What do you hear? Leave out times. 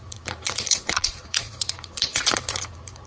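Foil wrapper of a Pokémon card booster pack crinkling and tearing as fingers pick at and peel open its top edge.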